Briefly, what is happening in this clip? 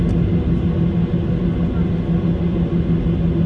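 Airliner cabin noise while taxiing: the engines and airframe give a steady low rumble with a level hum.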